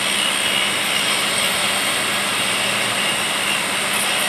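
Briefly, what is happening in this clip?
Rail welding work on a railroad track: the equipment runs with a steady hum under an even noise, and a higher hiss comes and goes in three spells as the worker works the rail, throwing sparks.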